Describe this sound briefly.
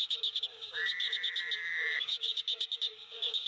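Frog chorus, dense and continuous: a fast pulsing trill sits high and rapid calls sit low, without a break.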